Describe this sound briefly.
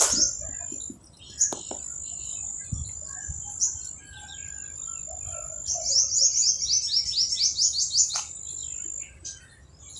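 Small birds chirping.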